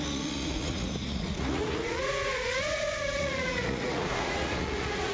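Electric motors and propellers of a small FPV multirotor heard from the onboard camera, a steady whine that drops sharply in pitch as the throttle is cut, then climbs again about two seconds in as the throttle comes back up, with a rushing noise under it.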